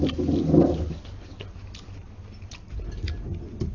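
People eating at a table close to the microphones: chewing and mouth sounds, with light clicks of chopsticks and tableware scattered through. A short low vocal sound in the first second is the loudest moment.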